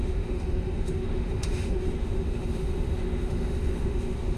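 Steady cabin noise of an airliner taxiing: a deep rumble with a steady hum from the engines, and a brief click about one and a half seconds in.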